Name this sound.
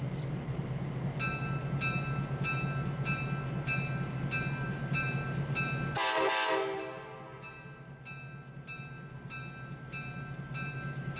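diesel locomotive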